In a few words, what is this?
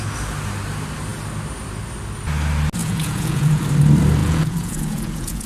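tap water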